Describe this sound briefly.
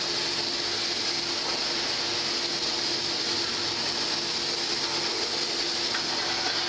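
Steady, loud hiss of gas blowing at a tilting aluminium melting furnace.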